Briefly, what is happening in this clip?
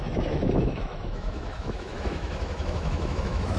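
Engine hum and road noise from a moving vehicle.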